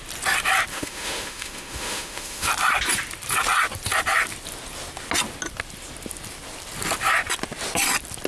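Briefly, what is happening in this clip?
A large knife cutting cooked lamb on a wooden board: repeated slicing and crunching through meat, fat and gristle, with sharp knocks as the blade hits the board.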